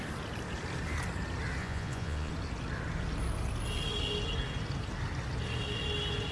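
Steady outdoor background noise, with two faint short high tones about four and six seconds in.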